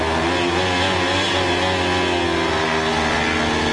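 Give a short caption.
Onboard sound of a kart cross's Honda 500 cc engine at racing speed, the revs rising and falling over and over, with brief dips a few times where the throttle is lifted.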